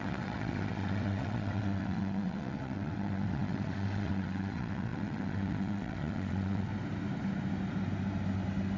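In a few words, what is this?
combine harvester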